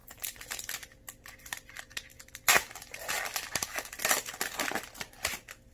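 Foil Pokémon booster pack wrapper crinkling and being torn open by hand. There are many small crackles, with the loudest rip about two and a half seconds in and dense crackling after it.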